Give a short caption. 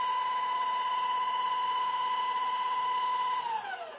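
Motor-driven spindle of a DIY micro lathe built from a CNC rotary axis, running with a steady high whine.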